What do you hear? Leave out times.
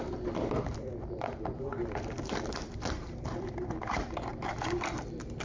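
Cardboard trading-card boxes and foil-wrapped packs being handled and set down on a tabletop.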